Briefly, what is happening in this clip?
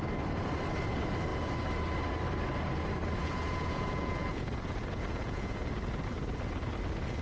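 Steady helicopter noise: rotor and turbine running with a steady high whine over a dense rumble.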